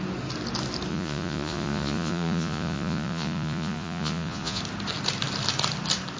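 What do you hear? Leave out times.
A Nutrijell pudding-mix packet crinkling and crackling in the hands as it is worked open and emptied into a bowl.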